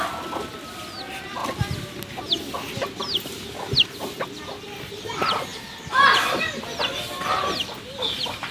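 Domestic chickens clucking, with short high falling chirps scattered through and a louder burst of calls about six seconds in. A few sharp knocks of a blade cutting vegetables over a steel bowl are heard between them.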